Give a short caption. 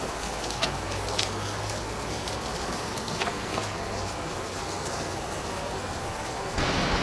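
Steady hiss of water with a few light ticks.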